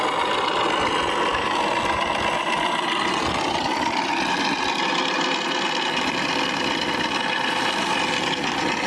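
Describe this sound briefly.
ESS-Air V2.0 sound unit playing a simulated piston aircraft-engine sound through an exciter stuck firmly to an RC P-47's foam airframe, which acts as the sounding board. It runs steadily.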